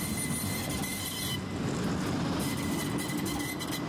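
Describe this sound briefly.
City trams rolling past close by, a steady rumble of wheels on rails and traction running gear.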